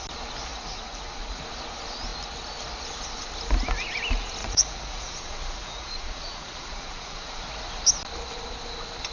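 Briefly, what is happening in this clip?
Rural field ambience: scattered short bird chirps over a steady background hiss with a faint, steady high-pitched insect tone and a low wind rumble.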